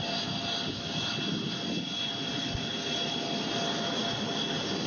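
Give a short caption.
Dassault Falcon 50's three Honeywell TFE731 turbofan engines running at idle as the jet taxis: a steady high whine over the rush of the exhaust.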